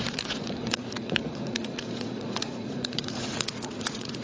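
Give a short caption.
A ragdoll kitten scrambling about inside a hard plastic toy car.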